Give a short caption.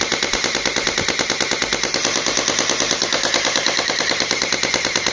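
Electric gel-bead toy blaster running on full auto.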